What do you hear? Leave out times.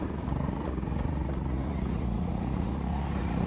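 A road vehicle's engine running steadily while under way, a continuous low rumble mixed with road noise.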